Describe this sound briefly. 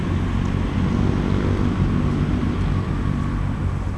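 Steady low rumble of road traffic.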